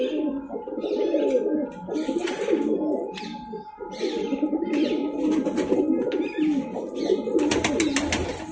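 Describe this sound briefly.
Several domestic pigeons cooing almost without a break.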